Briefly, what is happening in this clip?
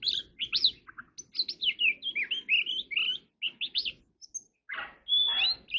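Oriental magpie-robin singing: a quick, varied run of clear whistled and warbled notes.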